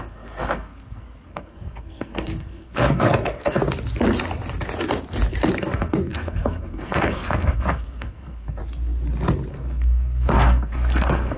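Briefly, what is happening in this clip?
Scissors cutting into a taped cardboard parcel and the cardboard being torn and pulled open.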